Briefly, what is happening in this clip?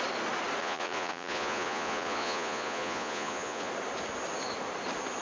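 A steady, high-pitched chorus of insects droning without a break outdoors.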